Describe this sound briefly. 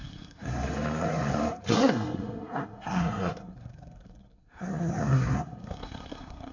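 Tiger roaring and growling.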